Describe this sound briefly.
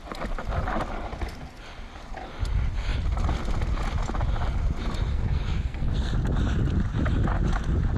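Mountain bike descending a rough dirt trail, with wind buffeting the action camera's microphone and the bike and tyres clattering over bumps in many short rattles.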